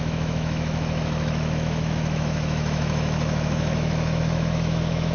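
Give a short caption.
Diesel engine of an old Kubota 2350 compact tractor running steadily under load while the loader's pallet forks gather and lift a brush pile.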